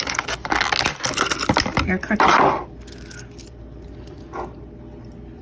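Clear plastic bag crinkling and crackling as it is handled around a small keychain figure, busy sharp crackles with a louder burst near the end, stopping about two and a half seconds in.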